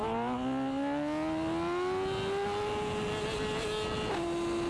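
Superbike engine under hard acceleration for a power wheelie, its pitch climbing for about three seconds and levelling off, then dropping sharply about four seconds in as it shifts up a gear, over wind rush.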